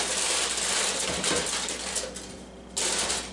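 Aluminium foil crinkling and rustling as it is handled while potatoes are placed into a foil pouch. It runs in irregular crackly bursts, eases off for a moment past the middle, and flares again near the end.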